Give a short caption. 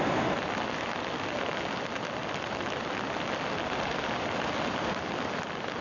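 Rushing muddy floodwater heard as a steady wash of noise, mixed with rain.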